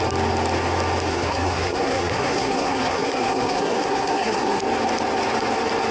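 Steady rushing wind and wet-road noise of a motorcycle riding at highway speed in the rain, as picked up by a bike-mounted action camera. A low engine hum sits under it through the first half, with scattered faint ticks.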